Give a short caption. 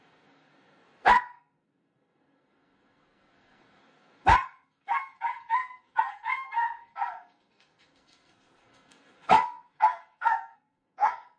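Yorkshire terrier barking in bouts of sharp, high-pitched yaps.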